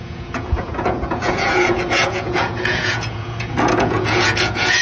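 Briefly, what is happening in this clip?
Flat metal scraper blade pushed by hand in repeated strokes across the rusty steel top of a 36-inch Blackstone griddle, scraping off loose flaking rust.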